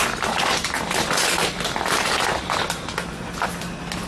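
Flameless heating pack reacting with water under a lidded stainless steel camping pot: an irregular sizzling crackle, dense for the first two seconds and thinning out after.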